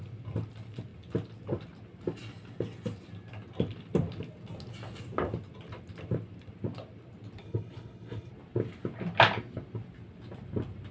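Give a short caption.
Spatula scraping and knocking against a stainless steel wok while vegetables are stir-fried: many uneven clatters.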